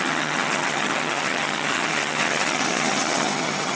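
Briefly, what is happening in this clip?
Sea surf washing onto a beach.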